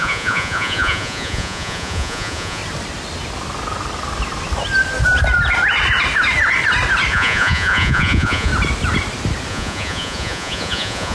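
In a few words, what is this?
bird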